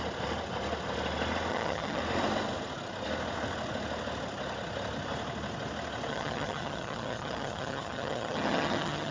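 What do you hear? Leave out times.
Engine of a Praga V3S 6x6 trial truck running under load as the truck crawls over steep off-road terrain.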